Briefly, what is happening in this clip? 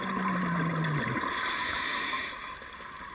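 A scuba diver breathing through a regulator, heard through the camera's underwater housing.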